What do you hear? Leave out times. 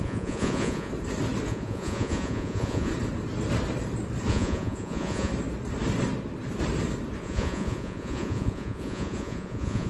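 Vintage R1/9 New York City subway car running at speed, heard from inside the car: a steady rumble with frequent irregular clicks as the wheels cross rail joints.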